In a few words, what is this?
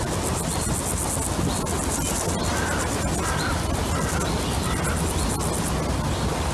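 insects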